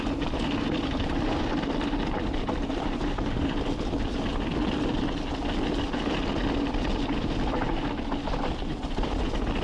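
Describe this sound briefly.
Mountain bike rattling and clattering as it descends a rough, wet, rocky track, with a steady buzz underneath.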